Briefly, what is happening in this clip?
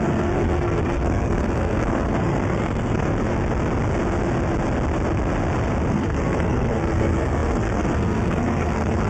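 Snowmobile engine running at a steady cruising speed, loud and close, over a constant rush of wind on the microphone.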